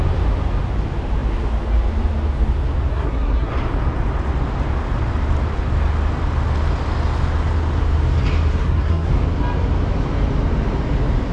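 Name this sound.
vehicle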